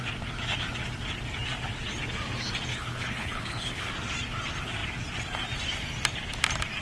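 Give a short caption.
A huge flock of birds chattering and calling all at once: a dense, unbroken wash of chirps.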